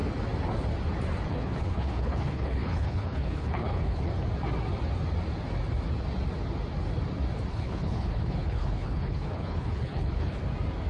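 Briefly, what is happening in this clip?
Steady low rumble of city street traffic.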